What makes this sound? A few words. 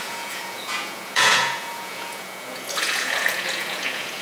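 brass cups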